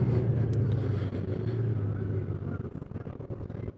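Honda Gold Wing motorcycle's flat-six engine and road noise: a steady low hum that fades away over a few seconds as the bike slows in traffic.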